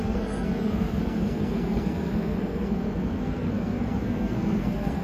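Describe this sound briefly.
Tangara double-deck electric train at the platform.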